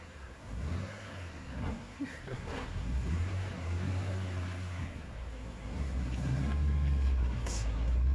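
BMW 330Ci E46's straight-six engine running as the car moves off slowly on full steering lock, its rumble growing louder about six seconds in.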